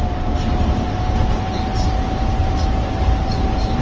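Cabin noise of a Scania OmniLink three-axle city bus with a biodiesel engine driving along: a steady low engine and road rumble, a whine held at one pitch, and faint scattered rattles.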